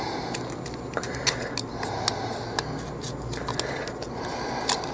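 Scattered faint clicks and light scrapes of hands handling plastic packaging as a micro RC helicopter is worked free of its box, over a low steady hum.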